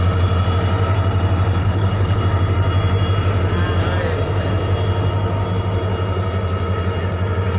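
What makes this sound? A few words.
diesel locomotive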